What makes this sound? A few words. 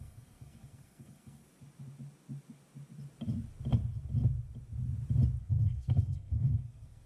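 gearbox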